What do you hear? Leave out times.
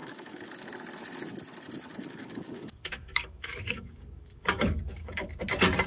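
Socket ratchet clicking rapidly as a 19 mm rear brake caliper bracket bolt is spun out.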